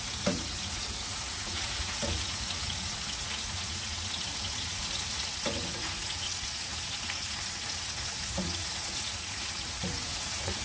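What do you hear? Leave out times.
Salmon pieces sizzling steadily in hot oil in a frying pan, with occasional light clicks of tongs turning them.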